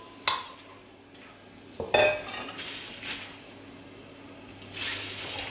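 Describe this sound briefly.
Raw prawns sizzling in a hot pan while a wooden spatula stirs them, with frequent sharp taps and scrapes of the spatula against the pan.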